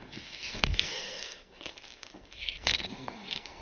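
Rustling and crinkling with scattered sharp clicks, the loudest about a second in and just before three seconds: movement and handling noise from someone walking through a room.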